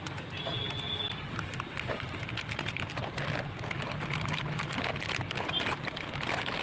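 Thin disposable plastic cups handled and pressed together, giving irregular light clicks and crinkles.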